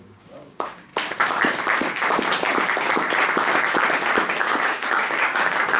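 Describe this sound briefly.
Audience applauding.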